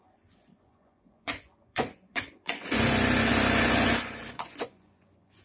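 Juki LK-1900 computer-controlled bartacking machine sewing a bartack. Several sharp clacks come as the work clamp drops, then a loud burst of rapid stitching lasting about a second and a half, then a click as it stops.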